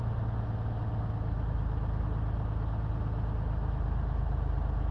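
Semi-truck diesel engine held steady at about 1000 rpm on the throttle, heard from inside the cab.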